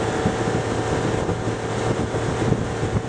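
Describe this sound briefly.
Motorboat under way at speed: a steady engine drone over the rush of water along the hull, with wind buffeting the microphone.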